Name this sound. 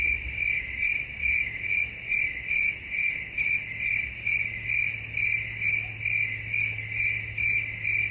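cricket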